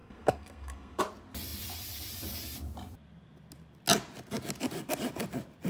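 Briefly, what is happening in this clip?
A new phone's packaging being opened by hand: two sharp clicks, a brief hiss.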